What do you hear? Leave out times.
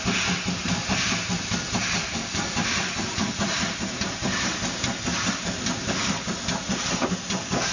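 GWR 2884-class 2-8-0 steam locomotive 3802 working past with a train of coaches.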